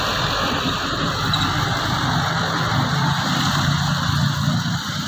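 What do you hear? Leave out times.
Road traffic going past close by: the steady rumble of vehicle engines and tyres.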